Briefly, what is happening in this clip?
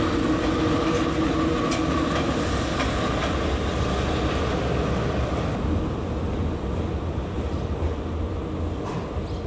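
VL10 two-section DC electric locomotive passing slowly on shunting moves.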